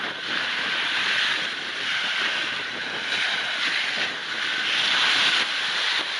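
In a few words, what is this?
waves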